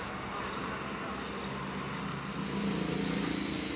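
Street noise with a motor vehicle's engine running, getting louder about three seconds in.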